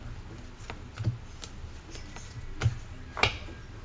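Baseball trading cards being flipped and slid off a stack in the hands, card stock scraping and ticking softly, about six times at uneven intervals.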